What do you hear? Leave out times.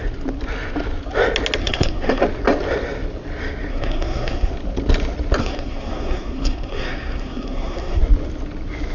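Mountain bike climbing a dirt trail: its chain and frame rattle and click over bumps.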